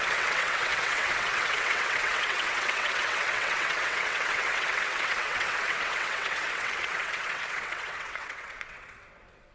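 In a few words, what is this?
audience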